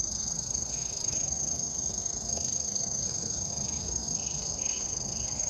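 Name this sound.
insects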